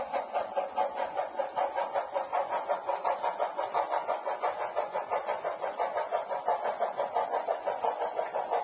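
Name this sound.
crossing bell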